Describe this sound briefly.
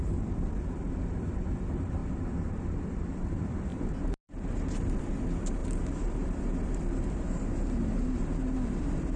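A moving car's engine and road noise, a steady low rumble.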